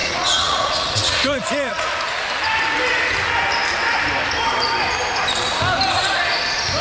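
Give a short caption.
Sounds of a basketball game in a gym: a ball dribbling on the hardwood, sneakers squeaking in short sliding chirps, and voices of players and spectators echoing in the hall.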